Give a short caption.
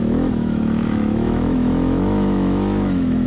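CFMoto CForce 850 XC ATV's V-twin engine running under way, its pitch rising and falling as the throttle opens and eases.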